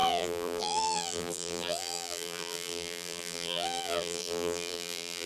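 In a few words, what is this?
kitten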